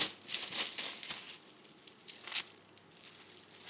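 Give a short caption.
Plastic bubble mailers and bubble wrap crinkling and rustling as they are handled, in irregular bursts with sharp crackles.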